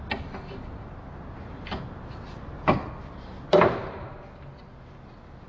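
Wooden rudder frame and loose spruce strips knocking against a plywood workbench as they are handled and shifted. There are about five knocks; the two loudest come near two and a half and three and a half seconds in, and the last rings on briefly.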